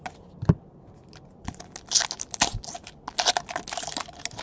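Foil wrapper of a Donruss baseball card pack crinkling and tearing as it is ripped open, after a couple of light taps.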